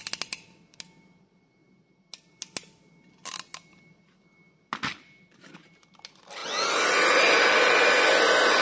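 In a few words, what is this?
heat gun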